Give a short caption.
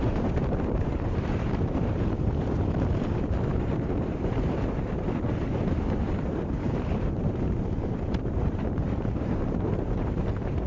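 Wind rushing over the microphone of a motorcycle riding at highway speed, with the bike's engine and road noise underneath.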